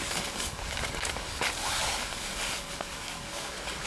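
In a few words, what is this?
snow crunching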